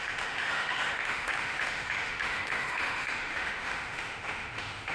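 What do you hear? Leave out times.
Spectators applauding after a won point in a table tennis match, a dense patter of claps that gradually dies away.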